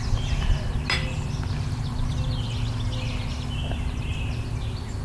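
Small birds chirping over a steady low wind rumble. A short, loud pitched call, like a voice, opens it, and a single sharp click comes about a second in.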